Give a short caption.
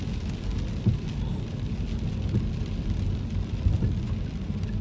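Rain falling on a car's roof and windshield, heard from inside the cabin over the car's steady low road rumble, with the windshield wipers sweeping across the wet glass.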